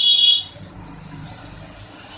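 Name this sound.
tone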